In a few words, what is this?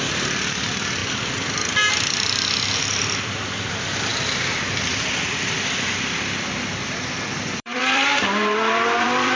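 road traffic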